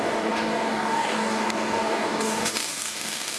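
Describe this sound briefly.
Automatic arc welding of an LPG gas cylinder's bottom seam: the welding arc makes a steady hiss over a machine hum.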